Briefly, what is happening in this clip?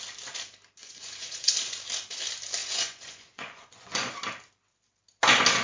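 Thin plastic bags and a clear plastic packaging tray crinkling as they are handled and unwrapped, in irregular bursts with scattered clicks from small plastic parts.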